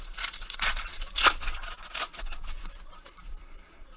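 Foil wrapper of a 2020 Select football card pack being torn open and crinkled by gloved hands, in a quick series of rips, the loudest about one and a half seconds in, then softer rustling.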